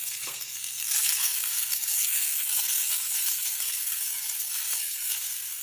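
Sliced onions, cashews and tomato pieces sizzling in butter in a cast-iron kadai as they are stirred with a metal spoon; the sizzle gets louder about a second in.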